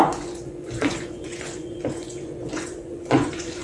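A spatula stirring cream into thick custard and chopped fruit in a glass dish: a few soft, wet squelching strokes roughly a second apart, the first the loudest.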